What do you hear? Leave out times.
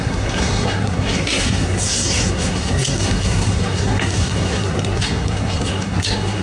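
Mouth sounds of eating braised pork trotter: wet chewing and biting through gelatinous skin and fat, with scattered short, sharp smacks and clicks over a steady low hum.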